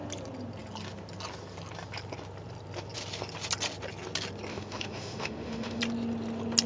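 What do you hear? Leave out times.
A person chewing food close to the microphone, with soft wet chewing and scattered crisp crunches.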